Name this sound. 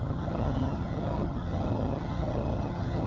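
motorcycle engine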